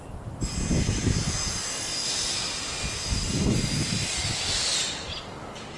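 A steady high-pitched hiss that starts abruptly about a second in and fades out about five seconds in, returning briefly near the end, over intermittent low rumble.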